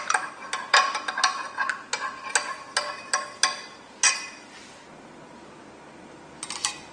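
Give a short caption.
A metal spoon clinking against a glass measuring jug while stirring sour cream into warm water.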